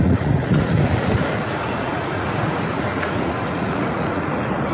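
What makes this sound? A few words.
wind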